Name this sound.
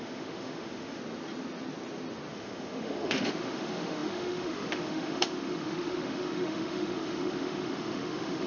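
fan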